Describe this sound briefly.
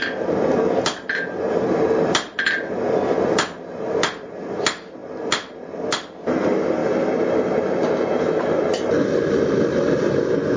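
Hand hammer forging hot reclaimed field-harrow spring steel on an anvil.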